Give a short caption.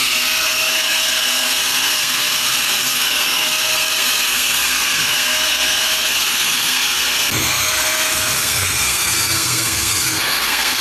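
Hitachi electric angle grinder with a flap disc, loud and steady, its motor whining at full speed while running free.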